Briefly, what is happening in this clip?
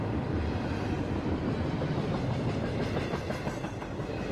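Double-stack intermodal freight train passing close by.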